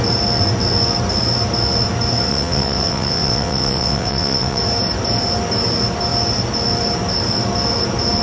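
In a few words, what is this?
ambient noise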